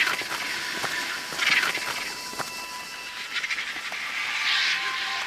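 Griffon vultures squabbling over a carcass, giving harsh hissing screeches in three bursts: at the start, just before one and a half seconds in, and near four and a half seconds in.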